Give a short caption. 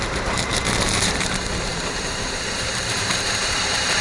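Motorcycle engine running at a steady cruise on a winding road, with rushing road and wind noise.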